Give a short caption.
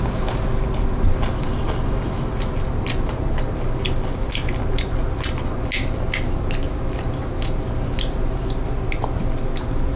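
A young girl chewing and biting crispy bánh xèo (Vietnamese rice-flour crepe) close to the microphone: scattered small crunches and mouth clicks, a few of them sharper than the rest.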